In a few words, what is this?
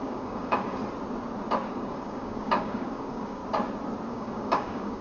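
clock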